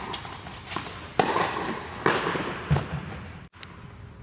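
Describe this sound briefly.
Tennis ball rally.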